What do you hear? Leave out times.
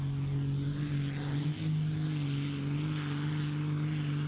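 Modified Ford pulling tractors' diesel engines running hard under load while dragging a weight-transfer sled, the engine note wavering and climbing as they pull.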